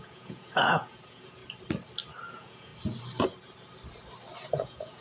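A man burps once, short and loud, about half a second in, followed by small mouth and handling noises.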